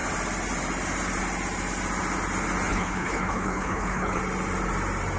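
Passenger boat's diesel engine running steadily with a loud, even sound.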